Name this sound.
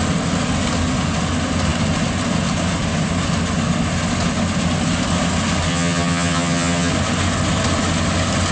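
combine harvester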